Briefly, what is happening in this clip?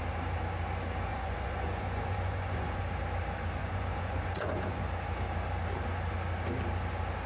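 Steady drone of a ship's machinery.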